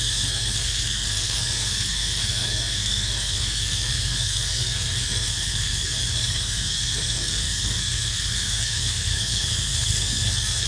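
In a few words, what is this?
cicada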